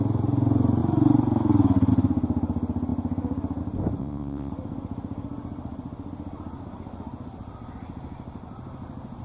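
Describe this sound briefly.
A motor vehicle's engine passing close on the road.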